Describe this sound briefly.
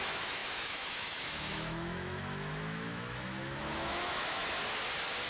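Twin-turbocharged 5.2-litre V8 of a 2020 Shelby GT500 at full throttle on a chassis dyno.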